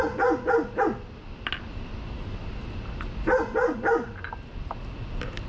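A dog barking: a quick run of about four barks right at the start, then another run of about four barks a few seconds later.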